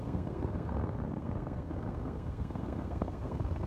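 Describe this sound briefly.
Antminer S9 Bitcoin miner's cooling fans running at full speed: a steady rushing noise with several held tones.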